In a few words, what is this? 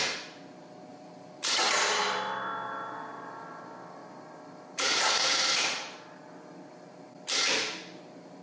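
winch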